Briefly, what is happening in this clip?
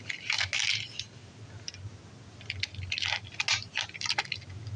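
Small toy railway trucks being handled up close: fingers rubbing and turning the plastic, giving scattered rustles, light rattles and clicks, with a few sharper clicks.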